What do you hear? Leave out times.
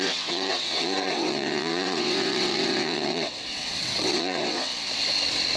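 Motocross dirt bike engine revving hard under constant throttle changes, its pitch rising and falling, with several brief drops where the throttle is chopped, heard from the rider's goggle-mounted camera.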